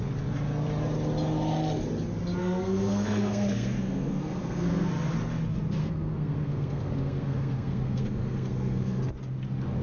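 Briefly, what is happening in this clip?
Ford AU Falcon XR6's inline-six engine heard from inside the cabin under hard track driving, the revs climbing and falling repeatedly through the corners and gear changes.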